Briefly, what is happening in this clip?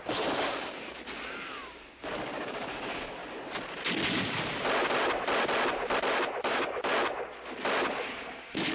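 Gunfire: repeated bursts of automatic fire mixed with single shots, coming in quick clusters.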